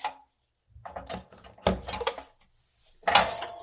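Bench handling clatter: an opened plastic LED bulb set down on a cutting mat and a soldering iron picked up, with scattered knocks a second or two in and the loudest clatter about three seconds in.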